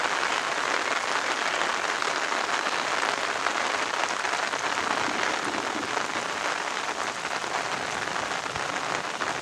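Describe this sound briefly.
Rainwater runoff rushing along a shallow muddy channel beside grass, a steady splashing hiss of running water.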